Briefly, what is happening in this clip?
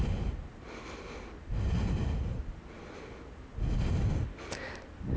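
A woman breathing deeply while holding a yoga stretch.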